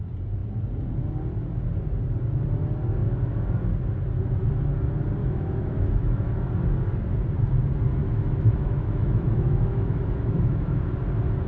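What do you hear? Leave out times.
2023 Dodge Hornet GT's Hurricane4 turbocharged four-cylinder under full-throttle acceleration from a standstill, heard from inside the cabin. The engine note climbs in pitch through each gear and drops back at every upshift, several times over.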